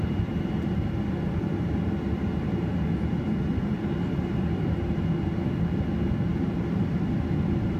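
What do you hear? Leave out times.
Cabin noise inside a Boeing 737-800 taxiing, its CFM56 engines at low power: a steady low rumble.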